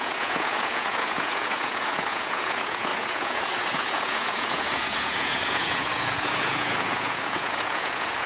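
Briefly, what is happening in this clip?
Heavy rain falling steadily.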